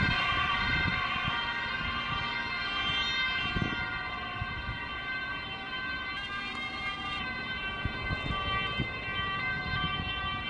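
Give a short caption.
Ambulance siren sounding as the ambulance drives away, gradually getting quieter.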